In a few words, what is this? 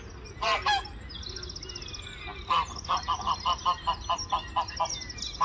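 goose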